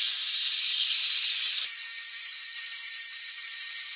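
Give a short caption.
Belt grinder with a 120-grit belt grinding the steel face of a hammerhead, a steady high hiss, as the flat face is dressed to a gentle crown and chamfer.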